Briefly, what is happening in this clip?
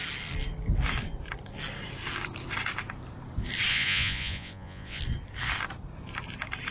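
Fishing reel being cranked in short, irregular spurts, a mechanical winding sound, as a jig is retrieved.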